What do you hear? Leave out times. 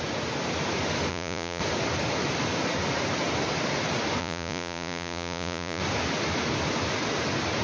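Waterfall and fast-flowing river water rushing in a steady, loud roar.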